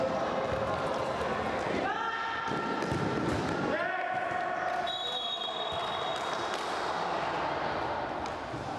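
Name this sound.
football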